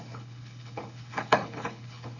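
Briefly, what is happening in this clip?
Metal rod of a microphone desk stand being screwed by hand into its plastic-coated metal base: irregular small clicks and scraping, over a faint steady low hum.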